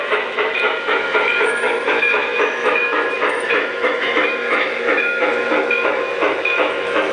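O scale three-rail model freight train rolling past, its metal wheels clicking rapidly and irregularly over rail joints and switch work above a steady running hum.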